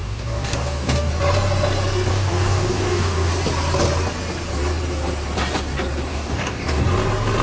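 JCB 3DX backhoe loader's four-cylinder diesel engine running under load, its note rising and falling a few times as the front loader works. A few sharp knocks come through, mostly in the first couple of seconds and again after about five and a half seconds.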